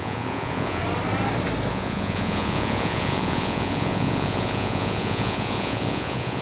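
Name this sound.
car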